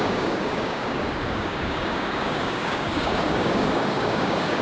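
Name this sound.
ocean waves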